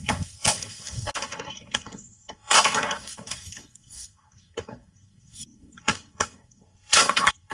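Sharp clacks and knocks of green bamboo poles being handled and knocked against one another, as separate strikes with the loudest about two and a half seconds in and a quick cluster near the end.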